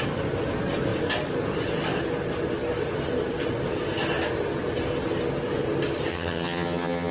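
A metal utensil knocking and clinking against a large cooking pot at irregular intervals, over a steady rushing noise.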